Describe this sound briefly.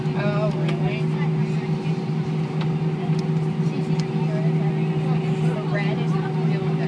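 Steady drone inside an Airbus A320 cabin as it taxis after landing with the engines at idle: an even hum carrying a constant low tone. Faint passenger voices come and go.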